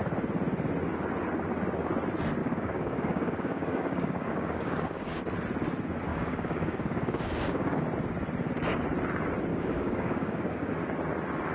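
Sikorsky HH-60G Pave Hawk helicopter hovering close by, its main rotor chopping in a fast, steady beat over the engine noise.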